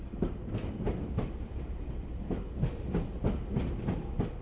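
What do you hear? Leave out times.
JR East 205 series electric train passing close by, with a low rumble.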